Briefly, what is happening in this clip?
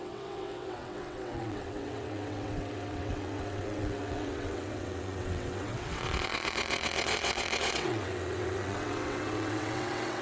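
Prototype single-stage R/C snow blower running and throwing snow, its motor note rising and falling as it works.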